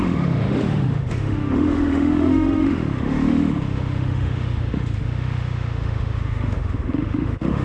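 Four-stroke Honda CRF dirt bike engine ridden on a motocross track, its revs rising and falling repeatedly as the throttle is opened and rolled off. The sound briefly cuts out about seven and a half seconds in.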